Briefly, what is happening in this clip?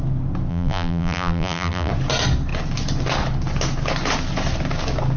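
A cardboard trading-card hobby box being opened by hand: scattered taps, crinkles and short tearing rustles of paper and plastic wrapping as packs are taken out, over a faint steady low hum.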